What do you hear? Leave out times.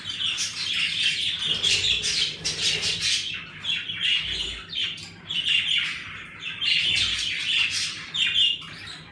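Several pet budgerigars chattering and chirping without a break, a dense run of quick high calls.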